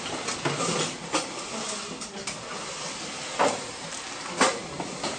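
Classroom chairs knocking and scraping as students get up from their seats around a table, with shuffling and rustling and several sharp knocks.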